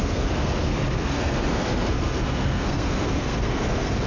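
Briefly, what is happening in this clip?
Wind blowing on the microphone over the steady wash of ocean surf breaking on a sandy beach.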